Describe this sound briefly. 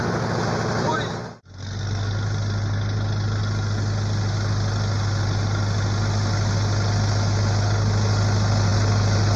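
John Deere tractor's diesel engine running steadily while pulling a corn planter, first heard from the driver's seat.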